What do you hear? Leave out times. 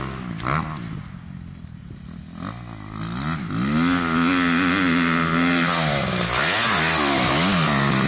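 Kawasaki KX250F single-cylinder four-stroke dirt bike engine revving up and falling back again and again as it is ridden hard around a motocross track, growing loud as it comes close and fading as it moves away, several times over.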